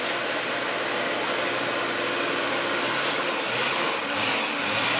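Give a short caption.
Toyota LandCruiser troop carrier's engine running at low speed, crawling along a muddy track.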